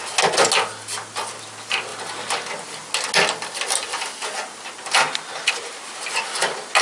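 Pliers pulling wire connectors off the main control board of a Heat Surge electric fireplace, heard as scattered small clicks and knocks, the sharpest about three seconds in.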